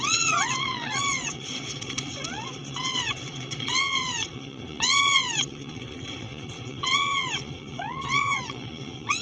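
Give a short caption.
A litter of young kittens mewing over and over.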